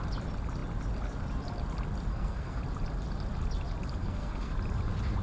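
Steady rushing outdoor background noise, heaviest in the low end, with faint scattered ticks.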